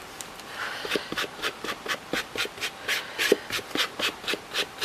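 A single sharp knock, then a quick run of short rubbing strokes, about four a second, as an ink applicator is scrubbed along the edge of a painted panel.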